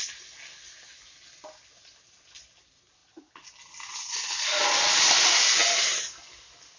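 Hot-oil tempering of mustard seeds and curry leaves sizzling as it is tipped out of a small pan and scraped out with a spoon. Two bursts: a short one at the start, then a longer, louder one from about three and a half seconds in, fading near the end.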